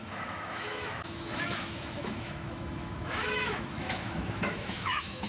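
High-speed injection moulding machine with its in-mould labelling robot running: a steady mechanical hum with a rising-and-falling whine about every two seconds as the robot cycles.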